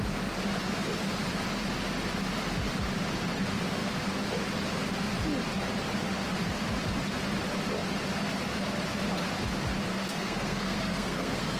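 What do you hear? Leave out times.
Steady, unbroken rushing of water, even in level throughout.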